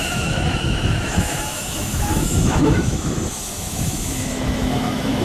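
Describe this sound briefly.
Hanshin 1000 series electric train's Mitsubishi IGBT-VVVF inverter and traction motors whining as the train changes speed along a platform.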